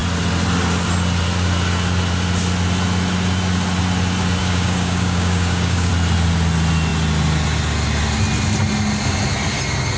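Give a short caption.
Mack CH truck's diesel engine running on the move, heard from inside the cab over road noise.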